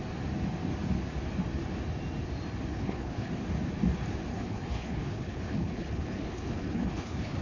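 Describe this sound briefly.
Moving commuter train heard from inside the passenger car: a steady low rumble.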